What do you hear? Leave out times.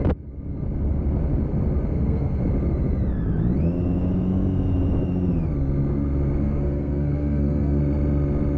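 Motorcycle engine running while riding along.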